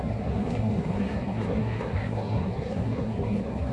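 Steady low hum and rush of a water park lazy river's moving water, level throughout, with faint chatter over it.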